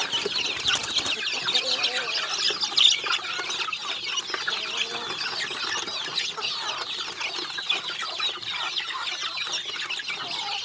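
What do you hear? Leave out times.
A brood of young chicks peeping together in a continuous high-pitched chorus, with a few lower clucking calls now and then.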